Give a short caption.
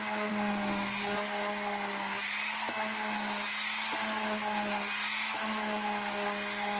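Electric palm sander running with a steady hum, sanding the molded plastic pump housing to smooth off imperfections left by the mold.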